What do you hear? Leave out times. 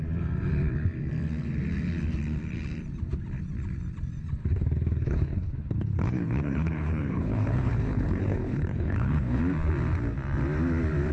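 Racing quad engines running hard at high revs off the motocross start, the rider's own quad loud up close.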